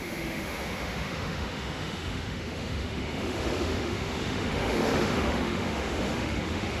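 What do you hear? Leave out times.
Long electric-hauled intermodal freight train passing through at speed.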